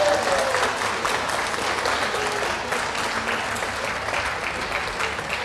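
Ringside audience applauding, dense clapping that is loudest at the start and eases off a little.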